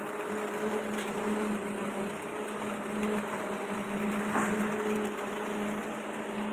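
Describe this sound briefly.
Engine of a truck-mounted concrete boom pump running at a steady speed, a constant hum with no change.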